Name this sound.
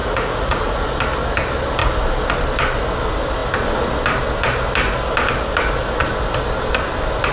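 tool handling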